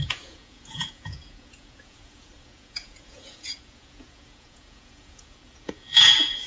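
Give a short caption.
A metal fork set down on a glazed ceramic plate.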